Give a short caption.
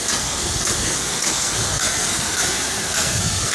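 Hose-reel irrigator's sprinkler gun spraying water over an onion field.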